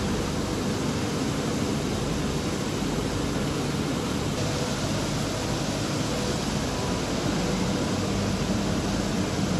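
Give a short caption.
PCB (motherboard) crushing and sorting line running: a steady, loud machine noise with a faint constant hum.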